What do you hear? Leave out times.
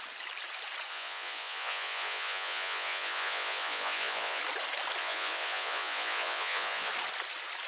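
Shallow, clear stream running over rocks.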